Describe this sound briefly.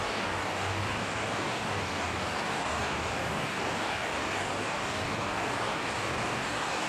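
Fast, swollen white-water river rushing steadily over rocks, with a faint low hum now and then.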